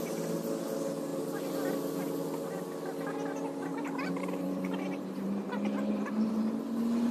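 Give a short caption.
An engine runs steadily off camera.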